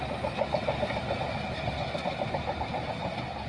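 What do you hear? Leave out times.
Crawler bulldozer running under load, its steel tracks clanking and rattling in a fast, steady clatter as it pushes sand.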